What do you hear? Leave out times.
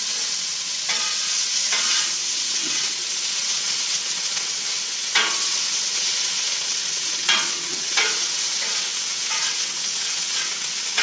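Diced chicken sizzling on a Blackstone flat-top griddle's steel cooktop, with a metal spatula scraping and clacking irregularly against the steel as the pieces are stirred and pushed around.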